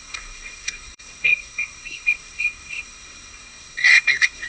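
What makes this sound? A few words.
whistle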